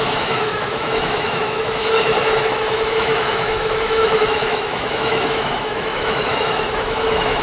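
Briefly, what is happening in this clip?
Amtrak ACS-64 electric locomotive and its Amfleet coaches passing through a station: a steady rolling rumble of wheels on rail, with a steady mid-pitched hum and several high ringing tones.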